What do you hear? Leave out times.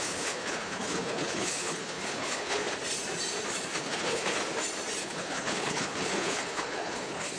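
A mixed freight train's cars rolling steadily past at close range: the loud, even noise of steel wheels on rail, with repeated clacks as the wheels cross the rail joints.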